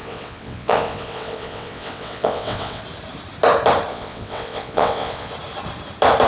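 Chalk writing on a chalkboard: a string of sharp chalk taps and short scrapes at an uneven pace, each dying away quickly.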